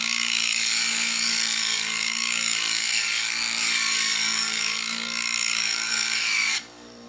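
Steel chisel ground on the fine stone of a small Vevor bench grinder: a steady harsh grinding hiss over the motor's hum. The grinding stops abruptly about six and a half seconds in, and the motor keeps running.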